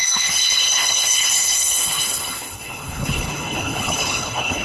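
Thameslink Class 700 electric train moving through a curved underground platform, with a high squeal in several steady tones. The squeal is loudest at first and fades after about two and a half seconds, leaving a fainter steady tone.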